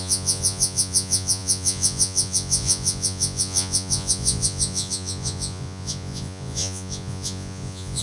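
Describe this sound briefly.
Cockatiel chicks begging while being fed by their parents.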